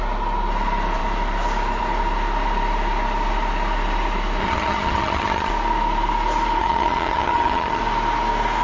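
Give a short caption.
Kawasaki Concours 14 (ZG1400A) inline-four engine idling steadily.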